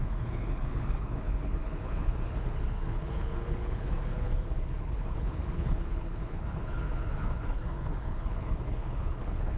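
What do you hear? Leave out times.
Cabin of a 1978 Porsche Carrera converted to electric drive with twin WarP 9 DC motors, cruising at highway speed: a steady low road and wind rumble with no engine note, under a faint whine that slowly rises and falls in pitch.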